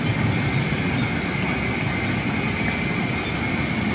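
Steady low outdoor rumble, with a faint steady high whine above it.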